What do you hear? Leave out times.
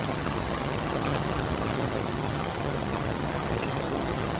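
Steady rushing of flowing water from a river or stream.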